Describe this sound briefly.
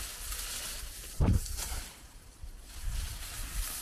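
Handling noise from the hand-held camera over an open well.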